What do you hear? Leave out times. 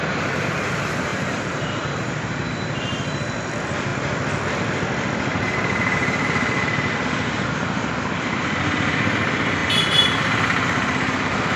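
Steady road traffic noise.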